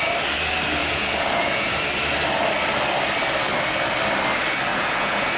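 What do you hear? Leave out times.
A power tool running continuously, with a steady noise and a thin, slightly wavering high whine.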